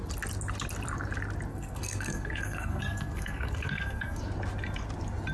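Zobo (hibiscus) drink being poured into cups over ice cubes: liquid trickling and dripping, with many short light clicks and clinks throughout.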